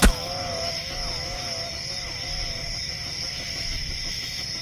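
Crickets chirring steadily at a high pitch, with a single sharp crack just after the start. A wavering tone fades out over the first couple of seconds.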